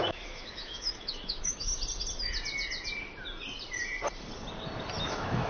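Songbird singing faintly: a quick run of high repeated notes, then a few lower whistled notes. A single click comes about four seconds in, and a faint steady hum rises near the end.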